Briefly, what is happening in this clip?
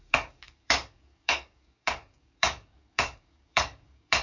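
A hammer striking a large stone to trim it.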